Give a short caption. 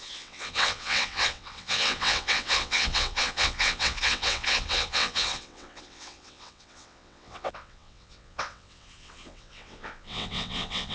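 Hand filing on a metal locomotive drive crank held in a bench vise: long runs of rapid back-and-forth rasping strokes, with short pauses.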